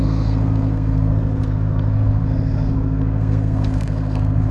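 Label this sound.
boat engine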